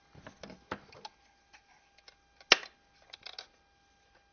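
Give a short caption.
Clicks, knocks and rattles of the metal and plastic parts of a Daisy 188 BB pistol being fitted together and handled.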